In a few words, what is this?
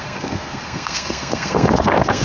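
street ambience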